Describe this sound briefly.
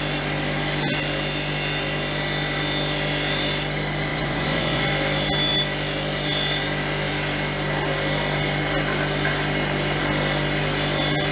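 Bench grinder running with a steady motor hum while a thin metal compressor plate is held against its spinning wheel, giving a rasping, scraping grind. The grinding breaks off briefly several times as the plate is lifted and turned, while the motor keeps running.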